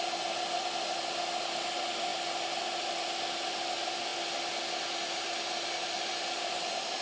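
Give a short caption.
Shaper Origin handheld CNC router spindle running steadily with a whine over a hiss during an automatic plunge to full depth into a wood corner.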